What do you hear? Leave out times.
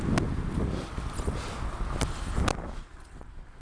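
Wind buffeting the camera's microphone on a moving bicycle: a loud, uneven low rumble that comes and goes, with a few sharp knocks.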